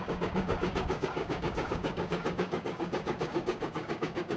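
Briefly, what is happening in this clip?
Steam locomotive C56-160, a small 2-6-0, working hard past with a rapid, steady exhaust beat, along with the clatter of the coach wheels.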